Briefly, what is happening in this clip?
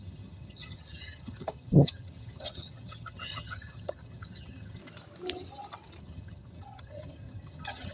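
A flock of domestic pigeons close up on a concrete roof, with wings flapping, beaks pecking at the floor in small clicks, and soft cooing.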